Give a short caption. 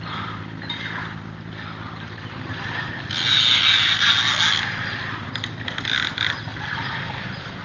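Heavy spinning fishing reel being cranked, line wound in against a hooked fish, a steady mechanical whirr.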